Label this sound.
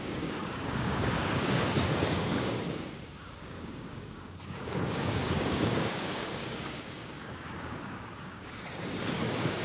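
waves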